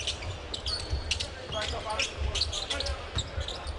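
Basketball being dribbled on a hardwood court, with repeated ball bounces and short sneaker squeaks on the floor.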